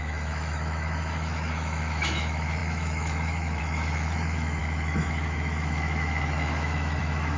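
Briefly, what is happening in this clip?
John Deere 7810 tractor's 8.1-litre six-cylinder diesel engine running steadily under load while pulling seeding equipment past, with a deep, even engine hum.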